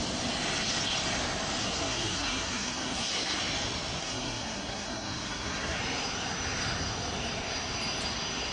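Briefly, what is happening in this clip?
Hawker 800XP business jet's twin turbofans running with a steady whine at low taxi power.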